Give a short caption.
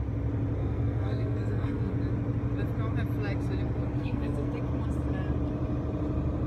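Steady low drone of a semi-truck's engine and road rumble heard from inside the cab at highway speed.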